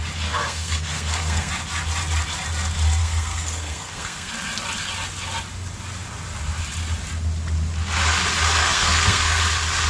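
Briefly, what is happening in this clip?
Pressure washer's engine running steadily with a low hum while the wand's high-pressure water spray hisses against the aluminum trailer.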